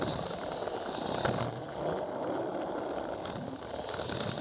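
Plarail battery toy train running on plastic track: a steady small-motor whir with light clicking over the track joints, against a background of crowd chatter.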